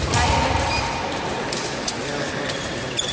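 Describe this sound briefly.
Fencers' footwork on the piste in a large, echoing sports hall: several sharp stamps and thuds of lunging and advancing feet, with brief high shoe squeaks, over a murmur of background voices.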